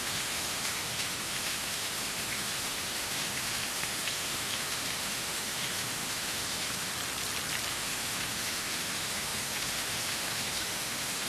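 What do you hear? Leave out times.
Steady rain falling on a hard surface: an even hiss with a fine patter of individual drops.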